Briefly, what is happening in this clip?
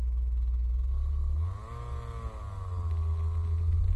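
Rotax two-stroke kart engine heard from on board, its pitch rising and falling as it revs up and drops through the corners, under a heavy low rumble from wind on the microphone.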